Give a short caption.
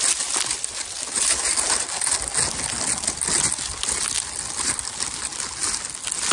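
Footsteps crunching through fresh snow, with irregular sharper crunches over a steady hiss.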